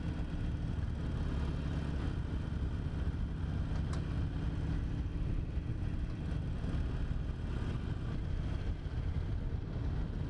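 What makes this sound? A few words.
motorcycle engine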